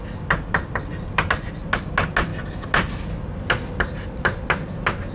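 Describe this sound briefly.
Chalk writing on a blackboard: a string of irregular sharp taps and short scratches as words are written.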